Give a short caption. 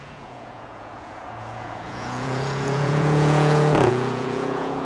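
BMW X6 M's twin-turbo V8 accelerating hard around a track: the pitch climbs and drops back at upshifts in three loud surges, with the sound cutting off suddenly between shots.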